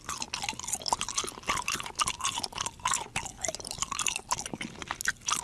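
Young kitten suckling milk from a small feeding bottle: faint, wet sucking and smacking clicks, several a second at an uneven pace.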